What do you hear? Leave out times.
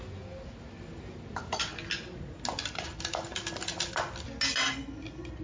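A metal spoon scraping and clinking against stainless steel bowls as ingredients are scraped from a small steel bowl into a larger one.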